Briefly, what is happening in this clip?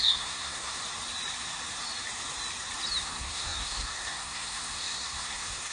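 Steady high-pitched insect chorus, with a few short bird chirps scattered through it, some sliding downward in pitch.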